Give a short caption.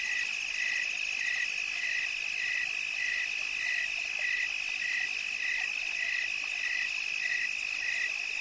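Night chorus of insects: a steady high-pitched trill.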